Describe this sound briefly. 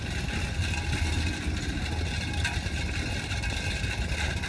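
A vehicle's engine running steadily under road and wind noise as it travels along a dirt track.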